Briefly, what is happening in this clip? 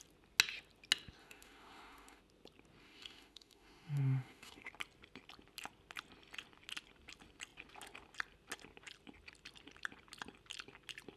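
Close-miked chewing of creamy mushroom pasta.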